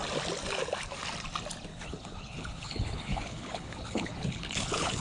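A hooked bass splashing and thrashing at the water's surface beside a boat as it is reeled in, with scattered knocks and one sharp knock, the loudest sound, near the end.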